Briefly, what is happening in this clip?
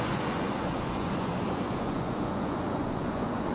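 Motorboat engine running with a steady low rumble that does not rise or fall.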